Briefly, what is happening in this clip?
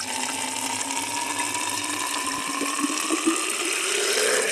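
Water from a garden hose pouring into the priming port of a semi-trash water pump's casing to prime it, the pitch of the fill rising steadily as the casing fills up.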